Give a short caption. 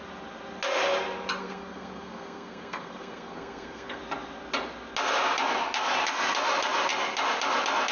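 Hammer and dolly beating on the steel flange of a car door frame: a single knock.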